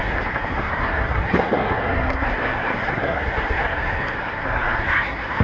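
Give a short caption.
Ice skates gliding and scraping across a rink in a steady hiss, with wind buffeting the microphone in low, uneven gusts as the skater moves.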